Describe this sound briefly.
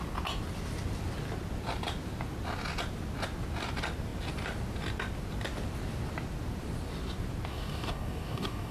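Carving knife slicing thin shavings from green walnut.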